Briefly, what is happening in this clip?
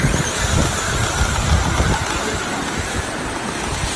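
Electric motor of a radio-controlled monster truck whining as it drives through shallow surf, its pitch rising and falling with the throttle. Wind rumbles on the microphone over a steady hiss of surf.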